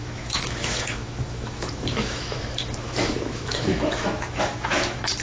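People chewing and biting into hard-shell tacos, with scattered short crunches and mouth clicks.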